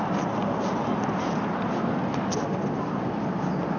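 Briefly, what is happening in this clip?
Outdoor street ambience.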